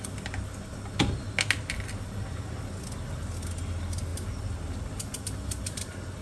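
Knife cutting raw mantaş squash into thinner slices: scattered small clicks and taps, with a louder knock about a second in. A low steady hum runs underneath.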